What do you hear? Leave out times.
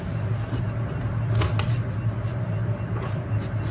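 A sheet of drawing paper being folded by hand.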